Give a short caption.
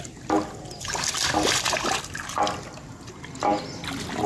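Shallow muddy water splashing and sloshing in irregular bursts as hands grope through mud and water weeds and grab a fish.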